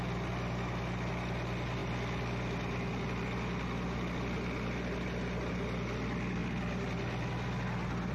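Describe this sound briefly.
Atlas Copco XRVS976 25-bar portable diesel air compressor running.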